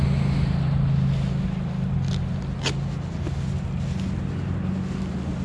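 A steady low mechanical hum, with a single faint click about two and a half seconds in.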